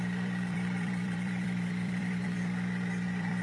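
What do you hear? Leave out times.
Steady low electric hum of the fish tank's pump, unchanging throughout.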